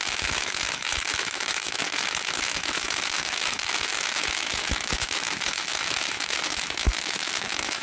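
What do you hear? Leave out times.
Ground fireworks fountain (Winda Liberty Fountain) burning: a steady rushing hiss with crackling pops all through.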